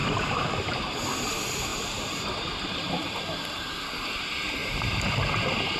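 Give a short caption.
Underwater sound of a scuba diver breathing through a regulator.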